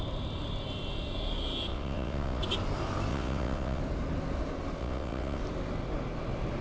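Riding on a Yamaha R15M motorcycle: steady wind rush on the camera microphone over the rumble of the road and the running engine. A thin high buzz sounds for about two seconds near the start.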